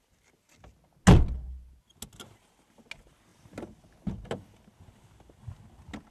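A car door slams shut about a second in, heard from inside the car as a heavy thud with a low rumble after it. Several lighter knocks and clicks follow as the door and car are handled.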